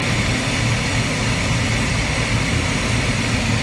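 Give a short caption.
Steady rush of airflow around a sailplane's canopy, heard inside the cockpit in flight.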